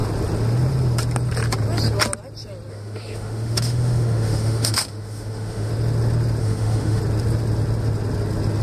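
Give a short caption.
Car engine and tyre noise heard inside the cabin while driving on a snow-covered road: a steady low drone.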